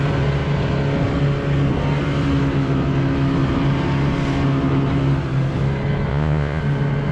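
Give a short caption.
Small outboard motor on an inflatable dinghy running steadily at speed, a constant engine tone, with water rushing along the hull.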